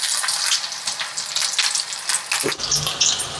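Pakodi batter frying in hot oil in a steel kadai: a faint, steady sizzle with scattered crackles and a couple of sharper pops near the end. The wet curry leaves in the batter make it crackle as it hits the oil.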